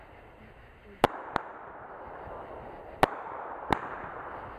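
Consumer fireworks shots going off: four sharp pops in two close pairs, the first pair about a second in and the second about three seconds in, over a steady hiss.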